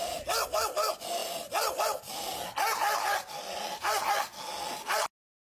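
A man imitating a dog's barking with his voice, one hand cupped to his mouth. The yips come in quick bursts of three or four, roughly once a second, and cut off abruptly near the end.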